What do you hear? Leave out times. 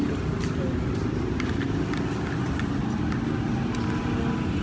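Street traffic.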